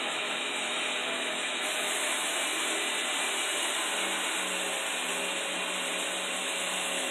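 Belt grinder running steadily with a hardened steel knife blade held flat against the sanding belt, grinding down a thick high spot on the blade to even it out: a continuous grinding hiss over a steady motor hum.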